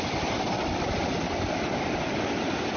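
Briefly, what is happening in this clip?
Ocean surf breaking and washing up a sandy beach.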